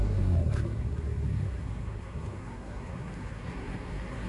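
Honda Civic Si's K24 four-cylinder exhaust, through an aftermarket downpipe, falling in pitch as the revs drop after a blip, then settling into a steady idle rumble about two seconds in.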